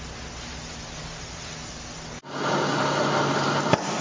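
A low, steady hum; then, after a sudden cut about two and a half seconds in, the steady hiss of an oxy-fuel powder spray-welding torch metallizing an electric motor shaft turning in a lathe, over a low machine hum, with a brief click near the end.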